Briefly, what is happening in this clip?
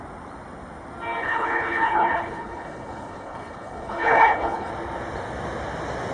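SEPTA Silverliner electric commuter train sounding a multi-tone horn in long, short and long blasts.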